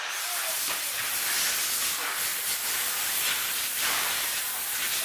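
Electric 2WD RC cars racing on an indoor track: a steady hiss of motors and tyres, with a few brief swells as cars pass close.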